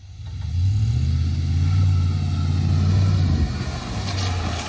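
Ram 1500 pickup's engine pulling up a sandy incline in four-wheel drive high, a deep drone that builds about a second in and eases off about three and a half seconds in as the truck comes over the top.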